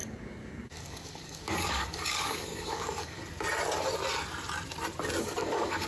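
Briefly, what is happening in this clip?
A plastic spoon stirring thick chickpea stew in a steel cooking pot.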